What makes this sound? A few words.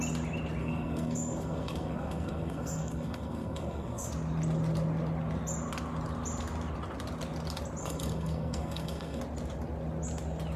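crow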